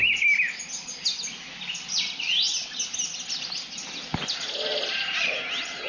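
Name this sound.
birds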